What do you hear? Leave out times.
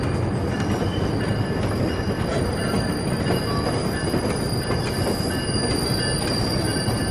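GO Transit bilevel passenger coaches rolling slowly past, their steel wheels squealing against the rails in steady high-pitched tones over the rumble of wheels on track, growing gradually louder.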